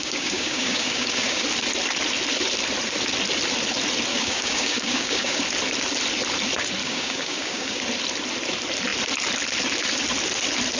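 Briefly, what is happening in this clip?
Hot oil sizzling in a wok as pieces fry and are lifted out with a metal ladle, over the steady rushing of a stream.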